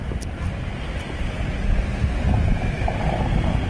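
Wind buffeting the microphone, a steady uneven low noise, over outdoor street ambience.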